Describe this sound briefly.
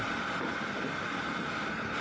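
Steady rushing noise of a moving vehicle, with small shifts in level a few times.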